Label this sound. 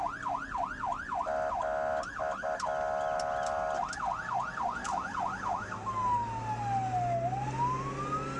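siren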